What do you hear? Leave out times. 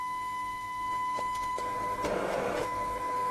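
Steady test tone from a CB radio receiver playing a signal generator's modulated test signal.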